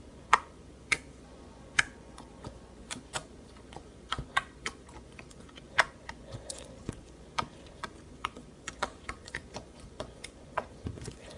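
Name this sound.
slime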